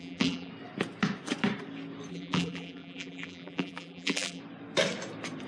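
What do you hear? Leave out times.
A basketball bouncing on a concrete driveway and striking the hoop, in single thuds at irregular intervals.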